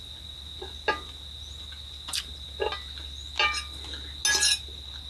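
Metal fork tapping and scraping against a plate, a handful of separate clinks with the loudest cluster near the end, over a faint steady high-pitched whine.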